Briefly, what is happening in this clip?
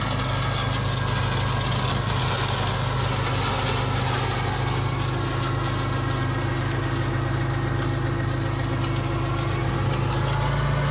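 A compact tractor's engine running steadily while it drives a side-mounted flail mower through roadside grass.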